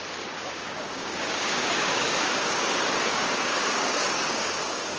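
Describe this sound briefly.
Sea surf washing against a rocky shore.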